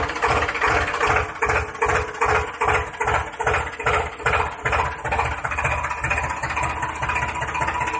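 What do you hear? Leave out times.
A motor running with a steady buzzing drone.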